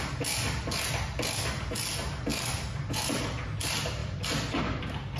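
Milwaukee multi-bit hand screwdriver ratcheting as a screw is driven into a door strike plate: a regular run of clicking strokes, about two a second, which stops near the end.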